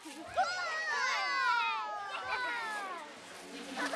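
Several young children shouting and laughing excitedly as they play, their high voices overlapping in long rising and falling calls.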